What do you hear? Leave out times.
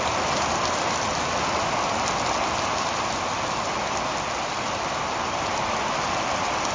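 Heavy rain pouring onto a wet asphalt parking lot, drops splashing on standing water in a steady, dense hiss.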